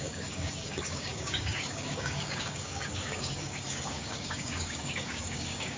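Steady water noise in a tilapia pond: many small pops and splashes as the tilapia feed at the surface, over a low steady hum.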